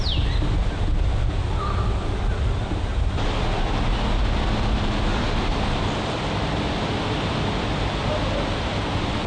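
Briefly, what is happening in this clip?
A 60-lb compound bow shot at close range.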